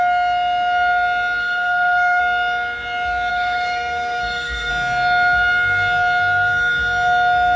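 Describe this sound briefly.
Federal Signal 2001-SRN single-tone chopper siren sounding a steady Alert tone. Its loudness swells and fades as the rotating head sweeps around.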